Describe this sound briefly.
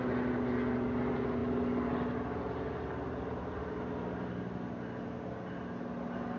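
Approaching freight train's locomotive: a steady low drone.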